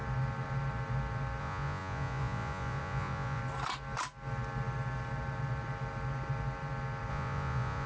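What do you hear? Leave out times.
Silenced Savage A22 semi-automatic .22 LR rifle firing.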